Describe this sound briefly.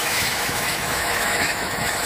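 Abrasive sheet pressed against a spinning car brake disc driven by the engine in first gear: a steady scraping hiss. The glazed, shiny disc face is being roughened to cure brake pedal judder.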